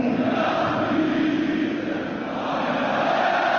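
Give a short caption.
Football stadium crowd chanting and singing in swelling waves that rise and fade several times.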